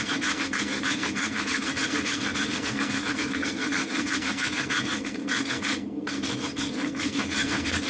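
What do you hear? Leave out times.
Hand-held wire brush scrubbed hard back and forth over a red-hot mild steel bar on the anvil face, scouring off forge scale. Rapid scraping strokes with a few short breaks.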